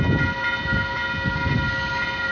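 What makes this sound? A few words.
crossing bell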